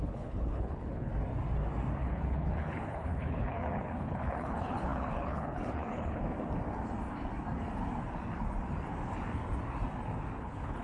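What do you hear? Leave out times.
City square ambience.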